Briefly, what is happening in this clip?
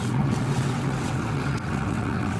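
Pickup truck engine running steadily at idle, a low even hum.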